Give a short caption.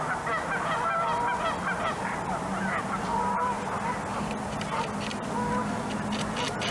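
Geese honking continually, many calls overlapping. Under them come clusters of sharp clicks and scrapes from a beaver's incisors gnawing through the wood of a branch.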